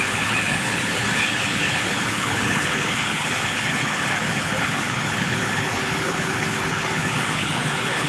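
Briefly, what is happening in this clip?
A 1000 LPH fully automatic reverse-osmosis water plant running: a steady machine hum with constant low tones under a hiss of running water and pump noise.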